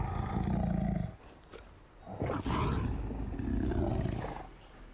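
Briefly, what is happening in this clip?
Recorded tiger roar played by Google Search's 3D tiger model. A few short growls come first.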